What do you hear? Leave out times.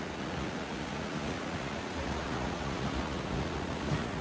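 Ocean surf breaking and washing up a sandy beach, a steady rush of white water.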